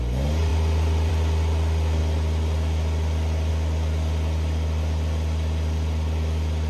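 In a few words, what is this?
skid steer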